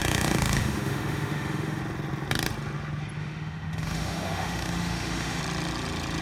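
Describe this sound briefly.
Small engine of a motorized drift trike running and revving, its pitch rising and falling with the throttle.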